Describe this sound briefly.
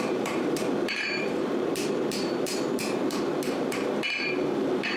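Blacksmith's hammer striking hot steel on an anvil, with a metallic ring after each blow. The blows come in uneven runs, some quick series of lighter taps, over a steady hum.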